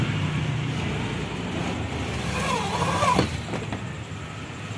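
A steady low engine rumble that eases off somewhat in the second half, with a short wavering higher tone about three seconds in.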